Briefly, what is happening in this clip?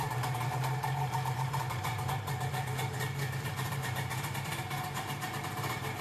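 Snowmobile engine idling steadily, still running because its kill switch has stopped working.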